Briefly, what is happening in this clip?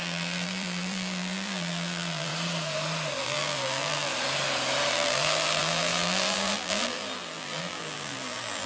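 Turbocharged diesel engine of an International 466 Hot Farm pulling tractor running flat out under load.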